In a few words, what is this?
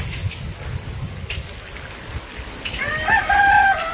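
rooster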